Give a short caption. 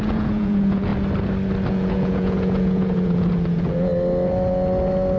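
Kawasaki ZX-10R's 998 cc inline-four engine heard from on board, with wind rushing over the microphone. The pitch holds and sags through a slow corner.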